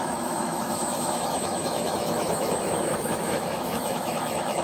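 Handheld torch flame blowing with a steady rushing hiss, passed over wet acrylic pour paint to pop air bubbles and bring up cells.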